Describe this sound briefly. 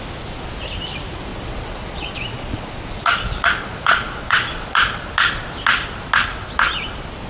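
A short-handled hammer striking a wedge set against the log.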